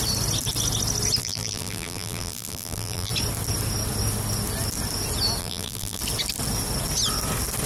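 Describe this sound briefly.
A steady, fast-pulsing insect trill like a cricket's, with short bird chirps scattered throughout.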